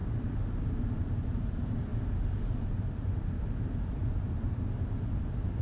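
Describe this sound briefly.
Suzuki Hustler kei car cruising at expressway speed through a road tunnel, heard from inside the cabin: a steady road and engine noise with a constant low hum, unchanging throughout.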